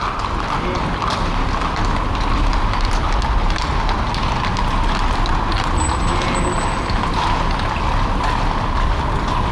Horse-drawn carriages on Stephansplatz.